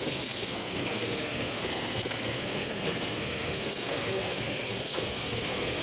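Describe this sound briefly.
Plastic bag slicing and cutting machine running, a steady dense mechanical noise with a strong hiss.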